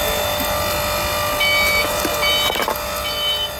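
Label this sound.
log splitter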